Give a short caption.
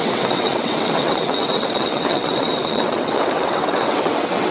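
Personal hovercraft running at speed over water: a steady, loud engine and ducted-fan noise with a faint high whine.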